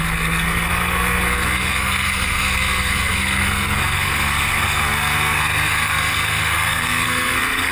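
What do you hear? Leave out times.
Motorcycle engine running hard at track speed, its pitch falling as it slows for corners and rising again as it accelerates out.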